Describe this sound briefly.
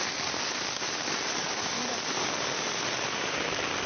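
Heavy rain falling steadily on wet paving, roofs and garden plants: a dense, even hiss of rain with no let-up.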